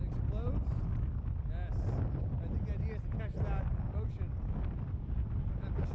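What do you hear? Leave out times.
Strong wind buffeting the microphone: a loud, constant low rumble that drowns out most of a man's voice talking underneath it.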